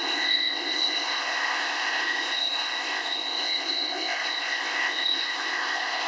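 VACUBOY 85-H5-H28 portable vacuum cleaner's motor running at full speed on 220 V mains, a loud steady whine over rushing air. Near the end it is switched off and the whine starts to fall in pitch as the motor winds down.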